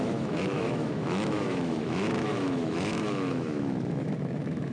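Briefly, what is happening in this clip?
Several tuned 130cc four-stroke racing motorcycle engines running and revving on a starting grid, their pitches overlapping and rising and falling.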